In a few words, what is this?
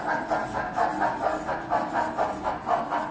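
model train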